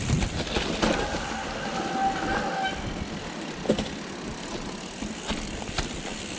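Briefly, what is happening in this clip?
Mountain bike riding down a dirt trail: the chain and frame rattle and clatter over bumps with sharp knocks now and then, over rumbling wind on the microphone.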